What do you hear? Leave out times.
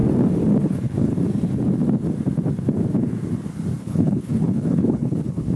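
Wind buffeting the microphone.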